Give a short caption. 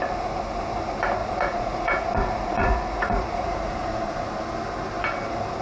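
Spoon knocking and scraping against a ceramic plate and the pan while chopped prawns are scooped into the pan.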